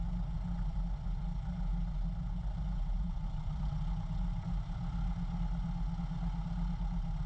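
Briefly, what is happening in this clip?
Cessna 177RG Cardinal's four-cylinder Lycoming IO-360 engine and propeller running steadily at low taxi power, heard loud inside the cabin.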